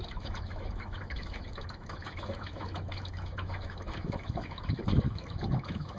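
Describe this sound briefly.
Water lapping and sloshing against the hull of a small boat in irregular swells, over a steady low hum.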